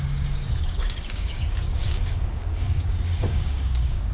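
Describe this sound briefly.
Aerosol spray paint cans hissing in many short and longer bursts as strokes are sprayed onto a wall.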